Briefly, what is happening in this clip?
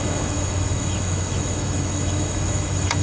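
Steady high-pitched insect chorus of crickets.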